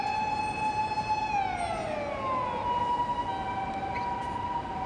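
Japanese emergency vehicle siren wailing: the pitch rises, holds high for about a second, then slides down, and about three seconds in gives way to steady high tones. City street traffic rumbles underneath.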